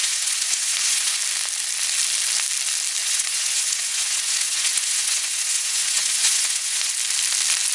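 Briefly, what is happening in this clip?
Beef tenderloin steak searing in a hot pan: a steady sizzle with a fine, continuous crackle of spattering fat and juices.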